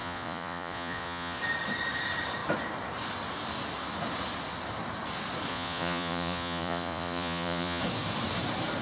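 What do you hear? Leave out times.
Small steam locomotive moving slowly past with its wagon, steam hissing steadily and growing louder as the engine draws level.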